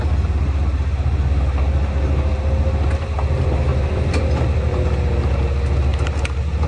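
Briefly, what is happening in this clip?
Jeep engine running steadily as it drives slowly, a deep, evenly pulsing drone heard from aboard the jeep.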